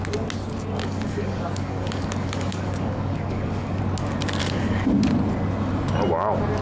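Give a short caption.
Someone chewing a bite of chicken pie, with the plastic bag around it crinkling in scattered sharp clicks over a steady low hum.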